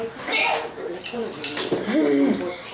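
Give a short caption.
A boy making high-pitched wordless vocal sounds.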